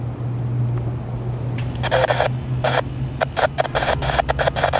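Low steady drone of an approaching diesel locomotive, not yet in sight. From about two seconds in, irregular bursts of hissing noise come and go over it.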